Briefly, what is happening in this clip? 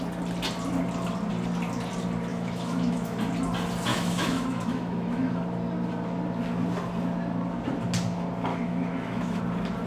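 Kitchen tap running into a stainless steel sink while hands are washed under it, with a steady low hum underneath and a few scattered clicks.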